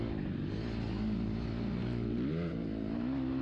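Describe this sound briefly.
Motocross dirt bike engine revving hard and easing off over and over.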